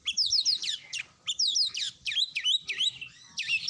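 Oriental magpie-robin singing: quick runs of loud, harsh notes that each drop sharply in pitch, delivered in several phrases with brief pauses between them.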